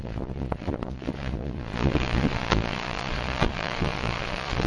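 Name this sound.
wind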